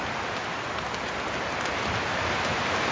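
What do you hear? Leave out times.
Heavy rain and gusting wind beating on the fly of a The North Face Triarch 2 tent, heard from inside. It is a steady wash of rain with scattered drop ticks that swells and eases with the gusts, loud enough that the microphone was too loud.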